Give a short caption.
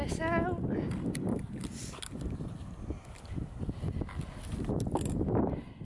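Wind buffeting the microphone in a heavy low rumble, with the irregular thuds of a walker's footsteps and gear jostling.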